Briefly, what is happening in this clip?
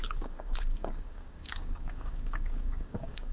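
Close-miked mouth sounds of biting and chewing ripe durian flesh: irregular clicks and smacks of lips and mouth.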